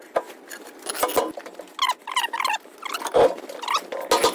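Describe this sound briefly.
Steel oil drum with a propane tank inside being shuffled a few inches across a concrete floor by hand: irregular scrapes and knocks of metal.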